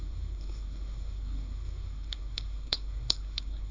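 About five small plastic clicks and taps in the second half, the loudest a little past three seconds in, from handling a loose mineral pigment jar with its black screw cap and sifter lid. A steady low hum runs underneath.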